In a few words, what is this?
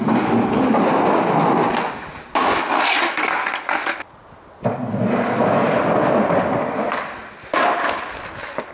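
skateboard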